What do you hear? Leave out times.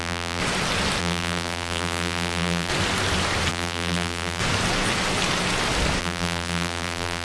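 Steady rain: an even, dense patter of drops, with a low rumble swelling now and then.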